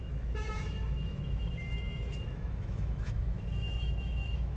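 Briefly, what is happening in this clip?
Horns honking several times.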